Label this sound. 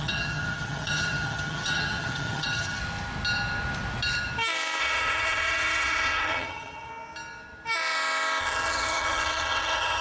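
train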